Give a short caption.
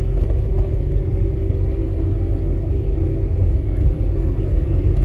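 City route bus driving, heard from inside the cabin.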